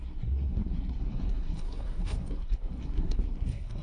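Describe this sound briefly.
Iveco Crossway LE 12 city bus heard from inside on the move: a steady low engine and road rumble, with scattered clicks and rattles from the cabin.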